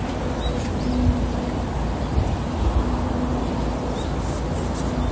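Outdoor background noise at the riverside: a steady low rumble and hiss, with a few faint, short, high bird chirps.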